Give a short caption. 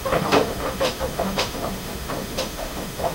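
Plastic membrane housing cap of a reverse osmosis filter being unscrewed by hand.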